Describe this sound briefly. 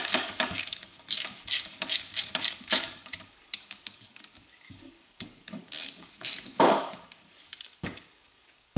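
Hand socket ratchet clicking in quick runs as the two through-bolts holding a starter motor together are backed out, with a few sharp knocks in between.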